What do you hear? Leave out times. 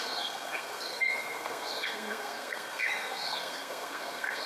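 Birdsong: several birds calling in short chirps and whistles over a faint steady background hiss.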